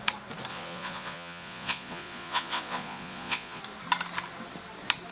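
Irregular sharp metal clicks and taps from hand tools and parts being worked at a scooter's rear wheel hub, about a dozen spread unevenly, over a faint steady hum.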